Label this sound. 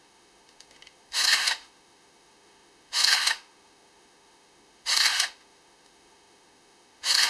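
camera shutter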